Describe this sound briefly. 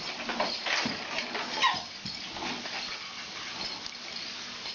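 A baby in a wheeled plastic baby walker rolling over a hardwood floor, with short vocal squeals from the baby that fall in pitch.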